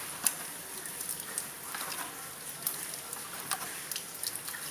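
Hands squeezing and kneading a wet slurry of cow dung and cow urine in a plastic bucket, making irregular wet squelches and small clicks.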